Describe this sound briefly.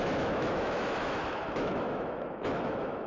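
Aerial firework shells bursting in a rapid, unbroken barrage.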